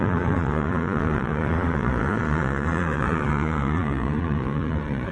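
Road traffic: a steady rush of passing cars' engines and tyres, swelling slightly about halfway through as a car goes by.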